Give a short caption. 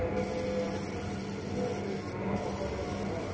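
Laser marking machine engraving numbers into anodized aluminium bird leg rings: a steady noisy whir with a low hum beneath.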